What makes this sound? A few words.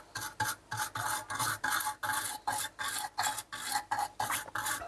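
brush scrubbing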